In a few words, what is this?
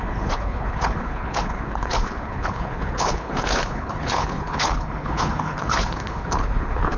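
footsteps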